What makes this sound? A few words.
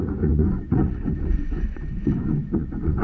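kayak hull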